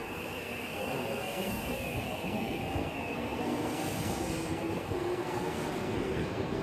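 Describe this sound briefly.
An 8000-series electric train departing a station. Its motors whine upward in pitch as it accelerates, over building wheel-and-rail noise and the clatter of the cars running past.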